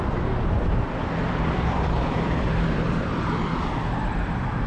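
Street traffic noise: a steady wash of passing cars and tyre noise, with a low steady drone for a couple of seconds in the middle.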